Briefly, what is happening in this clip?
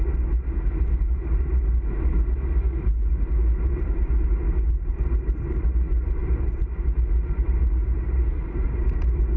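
Steady low wind rumble on the handlebar-mounted camera's microphone as a road bike rolls along asphalt, with a constant hum of tyre and drivetrain noise underneath.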